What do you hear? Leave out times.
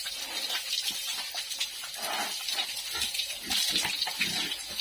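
Pigs grunting over and over.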